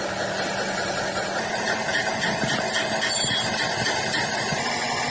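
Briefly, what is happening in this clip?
Brake lathe running steadily while turning a brake disc or drum.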